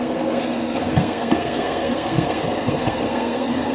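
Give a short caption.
Toilet being wiped down with a sponge in a gloved hand: soft rubbing.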